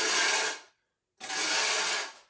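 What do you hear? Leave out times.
Sand being sifted through a hanging round wire-mesh sieve.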